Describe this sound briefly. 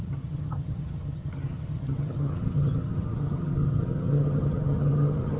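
Car engine and road rumble heard from inside the cabin while driving.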